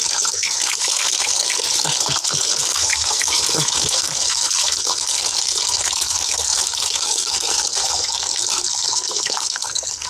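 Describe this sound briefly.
Running water trickling and splashing steadily.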